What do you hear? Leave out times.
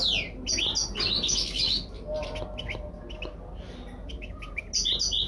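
European goldfinch singing in four bouts of quick twittering phrases.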